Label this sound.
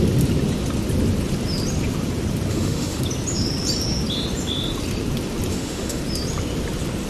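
birds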